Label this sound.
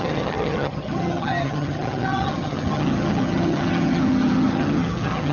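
car engine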